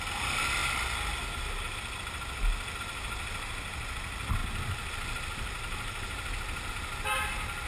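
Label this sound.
motorcycle engine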